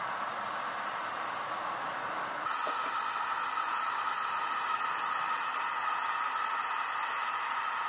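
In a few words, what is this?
steam engine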